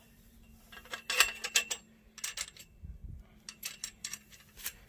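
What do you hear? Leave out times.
Metal clicking, clinking and rattling as a bolt and wing nut are handled and fitted through the holes of a steel hammock-stand tube.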